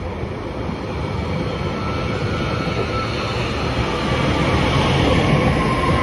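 Northern electric multiple unit running past along the platform: a steady rumble of wheels on the rails that grows louder toward the end as the last carriage goes by.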